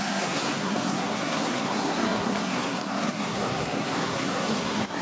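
A field of dirt-track stock cars racing past on the oval, their engines running loud and steady together.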